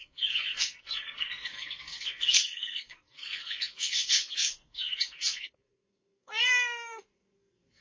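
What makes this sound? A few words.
cat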